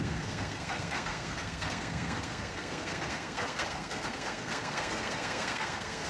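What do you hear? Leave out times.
Hard rain falling steadily: a dense hiss with many small drop impacts.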